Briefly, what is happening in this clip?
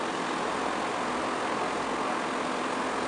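Steady drone of ship and harbour engines and machinery.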